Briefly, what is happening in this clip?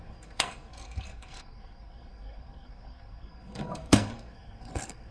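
Metal apartment mailbox door and lock clicking and clacking as a letter is taken out.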